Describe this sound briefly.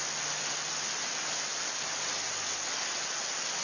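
Steady rain falling: an even, unbroken hiss with no thunder or separate drops standing out.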